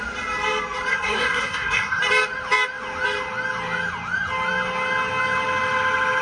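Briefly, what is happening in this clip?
Emergency vehicle sirens of passing fire trucks and police cars. A wail sweeps up and down.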